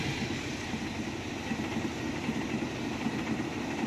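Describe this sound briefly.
A passenger train passes close by.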